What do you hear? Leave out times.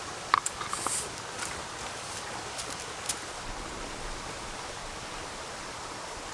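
Steady rush of a small forest stream.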